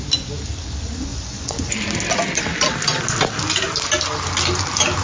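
A batter fritter (pua pithe) deep-frying in hot oil in an aluminium kadai. The oil sizzles and crackles faintly, growing denser about one and a half seconds in as hot oil is spooned over the top of the fritter.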